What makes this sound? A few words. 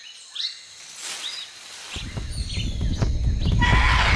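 birds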